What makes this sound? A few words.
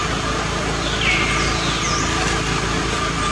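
animal call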